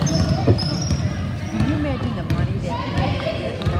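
A basketball being dribbled on a hardwood gym floor, a string of short bounces, with spectators' and players' voices in the gym. There are a couple of brief high squeaks in the first second.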